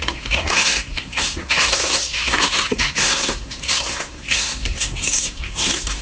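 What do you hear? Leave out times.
A cat chewing on a hard dried treat stick close to the microphone: a continuous run of irregular crunches and crackles as it gnaws with its side teeth.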